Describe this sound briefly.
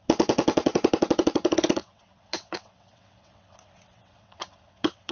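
Hammer striking a 3/16-inch pin punch, driving the roll pin out of a shift fork on its shifter rod in a Toyota W52 manual transmission: metal-on-metal taps in two long, rapid runs, with a few single taps between.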